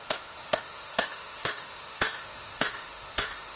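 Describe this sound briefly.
Ball-peen hammer forging a steel spear-head blank on a round steel-block anvil.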